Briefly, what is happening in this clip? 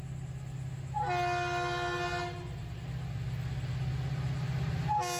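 Diesel locomotive multi-chime horn sounding the grade-crossing signal.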